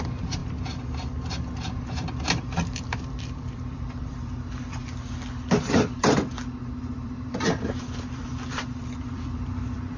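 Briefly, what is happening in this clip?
Scattered metallic clinks and knocks of an adjustable wrench on the gas-line fitting at the back of a Dometic absorption fridge.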